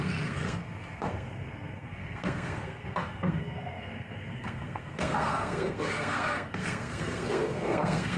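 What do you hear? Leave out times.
A metal spoon scraping and knocking around a large metal cooking pot as it stirs grated carrots in milk that is thickening into khoya, in repeated, irregular strokes.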